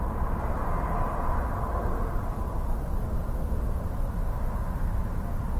Recordings in the Garage, Malvern, Worcestershire, UK - Owls in the night
Last night at 01.34 owls are nearby and one flies into the birch tree about 8 metres from the recorder.
MixPre 6 II with 2 Sennheiser MKH 8020s